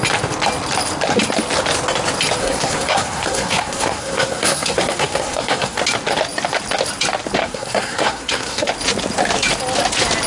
Horse and Carriage
I recorded this sound at a wedding. The brides arrived in a white carriage pulled by two white horses. This was recorded directly by my Canon EOSR. So i figured I would contribute What I have. Thanks
carriage, field-recording, gallop, horse, trot